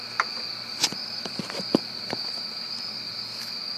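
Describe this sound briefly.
Steady high trill of night insects, typical of crickets, with a handful of sharp clicks and taps from glass beakers being handled and set on top of one another.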